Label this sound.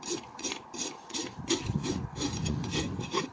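hoof rasp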